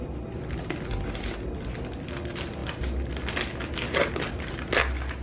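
A thin plastic pouch of sliced dried beef crinkling as hands pull it open and peel it apart, with irregular crackles throughout and a few louder rustles in the second half.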